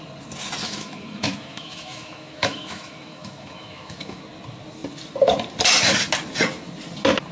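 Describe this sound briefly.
Countertop blender puréeing watermelon chunks into juice.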